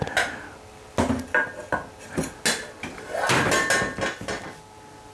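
Several irregular metallic clanks and clinks, with a longer scraping rattle about three and a half seconds in, as a two-stroke expansion-chamber exhaust pipe is handled against the engine's exhaust flange.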